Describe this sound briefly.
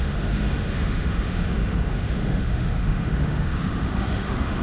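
Traffic on a wet city road.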